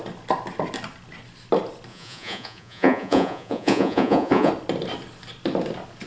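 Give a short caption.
Wooden leg pieces knocking and rubbing against a wooden bench top as they are pushed and worked down onto domino tenons to seat the joint. Several short bursts of handling noise.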